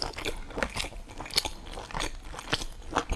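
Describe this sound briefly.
Close-miked eating: bites into pan-fried buns (shengjianbao) and chewing, with frequent crunchy clicks and crackles from the fried dough.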